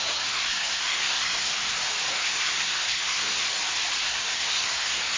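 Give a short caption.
Small waterfall inside a rocky cave-gorge, its water falling into a pool as a steady, even hiss.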